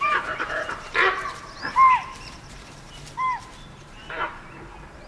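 Short animal calls, each rising then falling, repeated about five times, during a tiger's attack on a sambar deer fawn. A louder sudden noise comes about two seconds in.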